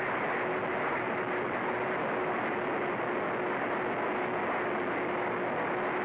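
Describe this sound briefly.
Twinstar RC plane's two electric motors and propellers running steadily in flight, heard through the onboard camera's microphone under a loud rush of wind noise, with one steady hum held throughout.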